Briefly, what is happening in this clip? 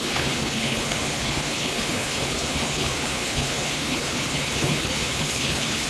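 Makchang (intestine) pieces sizzling and frying in a hot pan, a steady crackling hiss, with a few sharp clicks.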